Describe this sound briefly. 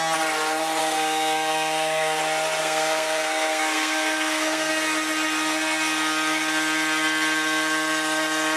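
A woodworking power tool cutting wood, with a steady motor whine under a loud cutting hiss.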